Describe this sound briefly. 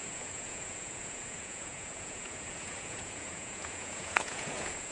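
Insects shrilling in one steady, high, even tone.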